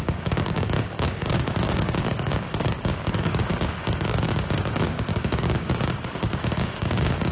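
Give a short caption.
Kerala temple-festival fireworks (vedikettu) going off in a dense, continuous barrage: countless overlapping bangs and crackles from aerial shells bursting, merging into a heavy rumble with no pause.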